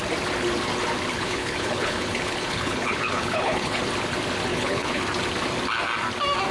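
Flamingos honking, a few calls about three seconds in and a louder cluster of honks near the end, over a steady wash of trickling water.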